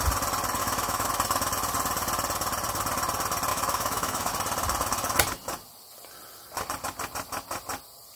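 Graham Industries VR1A double-acting model steam engine running fast on live steam and driving a belted Baker fan, its exhaust beats coming as a rapid, even chatter. About five and a half seconds in it cuts off abruptly after a click, and near the end comes a short run of slower, separate beats as the boiler's steam runs low.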